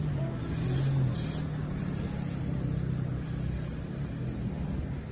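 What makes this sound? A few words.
car engine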